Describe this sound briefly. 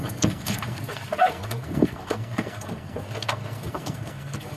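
A horse's turnout rug being unbuckled and pulled off: the rug's fabric rustles, and the buckles and straps click and knock.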